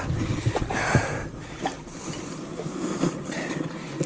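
Wind buffeting the microphone as a rushing noise that swells in gusts in the first second and then settles, with a few light clicks.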